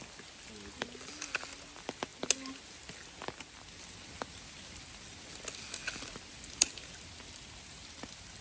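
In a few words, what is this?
rain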